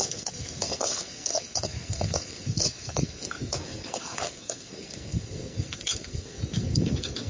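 Slotted metal spoon scraping and clicking against an aluminium kadai as dried red chillies are stirred and fried in oil over a wood fire, with a light sizzle; short sharp clicks and scrapes come irregularly throughout.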